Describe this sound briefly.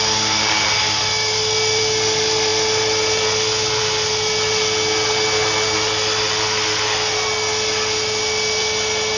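Align T-Rex 450 Pro electric RC helicopter spooling up.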